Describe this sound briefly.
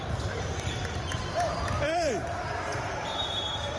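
Sounds of a basketball game in a large gym: a ball dribbling on the hardwood floor, with several short sneaker squeaks and background voices from the bench and spectators.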